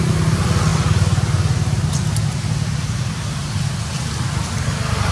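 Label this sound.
vehicle engine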